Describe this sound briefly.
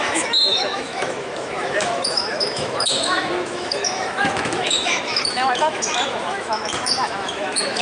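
Basketball being dribbled and bounced on a hardwood gym floor, with short shoe squeaks and indistinct shouting voices of players and spectators echoing in the gym.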